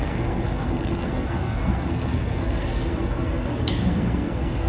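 Red chillies being cut at a table with kitchen scissors and a knife on a cutting board: soft snips and taps over a steady low background hum, with one sharper click about three and a half seconds in.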